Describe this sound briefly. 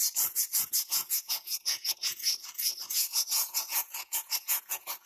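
Two short hisses of spray.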